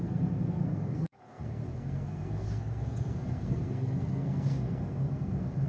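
Steady low hum of a car's engine and tyres on a wet road, heard from inside the cabin. The sound drops out briefly about a second in.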